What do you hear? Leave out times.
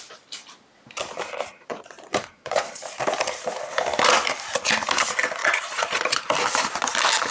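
Trading-card packaging being torn open and crumpled by hand: crinkly wrapper noise with sharp crackles, in three bouts separated by short pauses.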